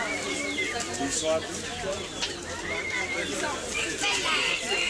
Schirmeck, France - OiseauxSauvages
enregistré lors d'une foire avicole avec mon telephone portable, déambulation à travers la foire abritée par une grande tente militaire